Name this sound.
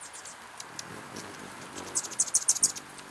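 hummingbird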